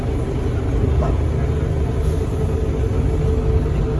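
Bombardier Innovia APM 100 rubber-tyred people mover running along its guideway, heard from inside the car. A steady low rumble carries a steady whine throughout.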